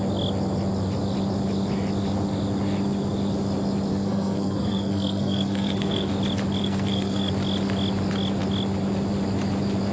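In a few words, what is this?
insect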